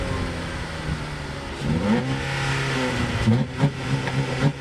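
Chrysler 200S exhaust, heard at the tailpipes: the engine, just started, runs at idle, its revs climb about two seconds in and stay raised, then it is blipped several times in quick succession near the end.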